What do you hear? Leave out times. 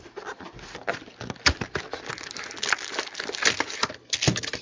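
A 2014 Panini Prizm trading-card box and its foil pack wrappers being torn open and crinkled by hand. The crackling comes in irregular spells with short pauses.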